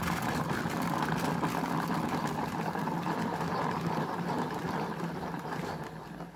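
Electric vegetable chopper running, its motor humming steadily as the blades cut a whole potato to small pieces, with pieces clattering in the plastic bowl. It winds down and stops near the end.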